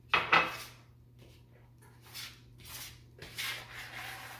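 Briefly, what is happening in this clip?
Kitchen prep handling sounds: scattered knocks and clatters of a bowl, knife and cutting board on a countertop.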